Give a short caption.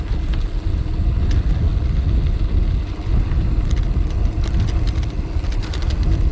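Wind buffeting the microphone and 650b gravel tyres rolling over a dry dirt trail as a gravel bike coasts fast downhill, with many small clicks and rattles from the bumps.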